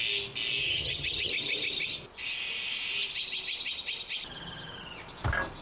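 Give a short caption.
Wild birds singing.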